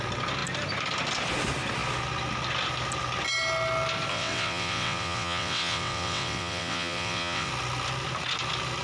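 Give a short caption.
John Deere 5045 D tractor's diesel engine running steadily while pulling a loaded trolley.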